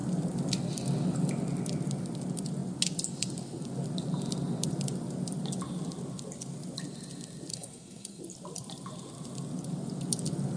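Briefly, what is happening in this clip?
Ambient sound-design bed.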